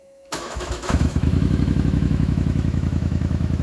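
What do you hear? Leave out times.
Polaris Scrambler 850 ATV's 850 cc parallel-twin engine running through a Big Gun slip-on exhaust.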